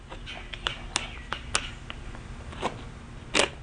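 Plastic deli-cup lid being handled and pried open: a scattered series of about seven sharp clicks and taps with light scraping, the loudest near the end.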